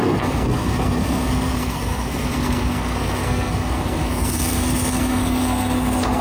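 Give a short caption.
Komatsu PC450LC hydraulic excavator's diesel engine working under load.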